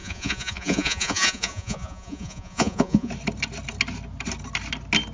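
Irregular clicks, taps and scrapes of hands working an old doorbell transformer loose from a metal electrical box, turning its plastic body and the nut on its threaded stub.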